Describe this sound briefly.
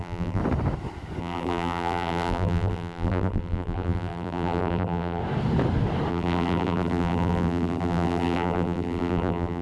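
Aermacchi MB-339 jet trainers passing in formation: the rumble of their turbojet engines, swelling and fading, with wind buffeting the microphone.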